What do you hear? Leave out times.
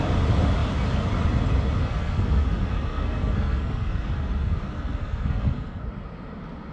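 Metro Trains X'Trapolis electric multiple-unit train passing along the tracks.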